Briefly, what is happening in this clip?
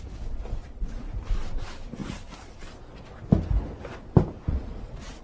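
Paintbrush stroking paint onto a wall and baseboard: a soft, repeated swishing of bristles.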